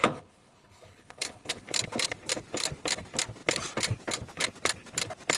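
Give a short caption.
Socket ratchet wrench clicking as its handle is swung back and forth to turn a stabilizer-bushing bracket bolt.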